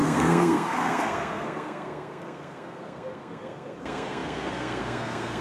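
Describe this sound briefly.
BMW M4's twin-turbo straight-six accelerating past.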